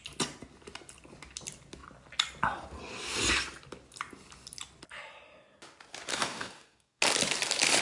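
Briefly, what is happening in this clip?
Close-up eating sounds: soft, wet mouth noises of biting into a flan pudding.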